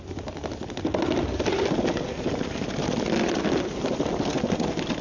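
Books toppling one after another in a long domino chain: a fast, continuous clatter of small knocks that grows louder about a second in.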